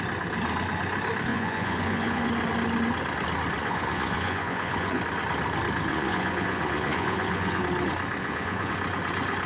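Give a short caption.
Farm tractor diesel engines running steadily at a low, even hum.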